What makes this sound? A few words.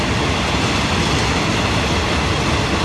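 train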